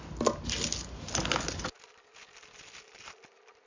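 Tangled metal jewellery pieces and glass beads clinking and jingling as they are handled: a dense run of clinks in the first two seconds, then only faint scattered clicks.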